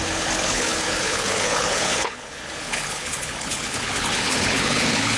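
Level crossing barriers rising with a steady hum, ending in a sharp clunk about two seconds in, after which the hum stops. Then a car engine approaches and grows louder as the car drives over the crossing.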